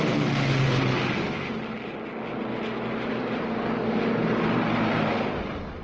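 Piston engines of a four-engine propeller bomber passing low overhead: a loud engine drone with a steady low hum that rises in quickly, swells twice and fades away near the end.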